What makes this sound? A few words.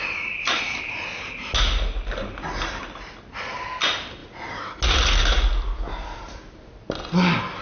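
barbell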